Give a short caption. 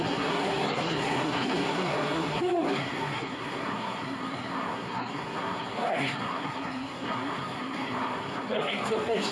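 Bowflex Max Trainer M7's air-resistance fan whining at a steady pitch under hard pedalling during a sprint interval.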